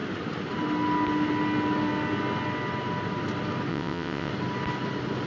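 Steady background noise between the narration, with a faint held tone coming in about half a second in and a couple of light clicks.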